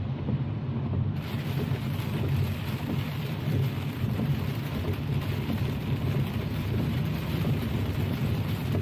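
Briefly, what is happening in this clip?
Rain hitting a moving car, with tyre hiss on the wet road over a steady low road rumble.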